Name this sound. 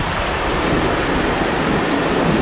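rain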